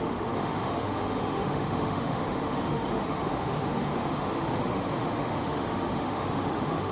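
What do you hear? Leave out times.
Electric fan running: a steady, even whir with a faint constant hum underneath.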